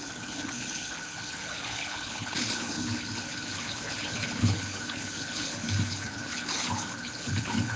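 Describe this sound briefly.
Kitchen tap running into a sink while bunches of leafy greens are rinsed by hand under the stream, a steady splashing flow.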